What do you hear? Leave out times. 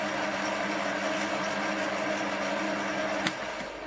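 A small electric motor running steadily with an even hum.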